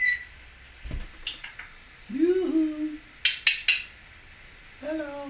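Timneh African grey parrot making a string of mimicked noises: a brief high whistle, a low hoot-like call that rises and then holds, a quick run of sharp clicks, and a shorter low hoot near the end.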